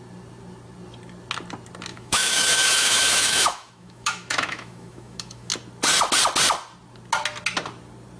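Quarter-inch-drive air ratchet spinning bolts loose: one run of a second and a half with a hissing whine about two seconds in, then several short bursts later on, with light metallic clicks of the socket and fasteners in between.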